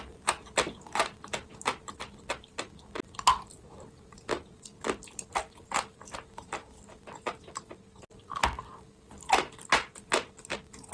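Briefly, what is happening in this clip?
Close-up crunching and chewing of a sawn block of white chalk coated in wet chalk paste.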